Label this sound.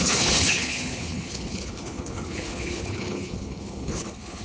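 mountain bike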